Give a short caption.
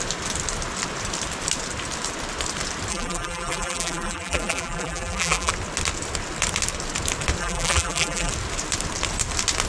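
Wood fire crackling.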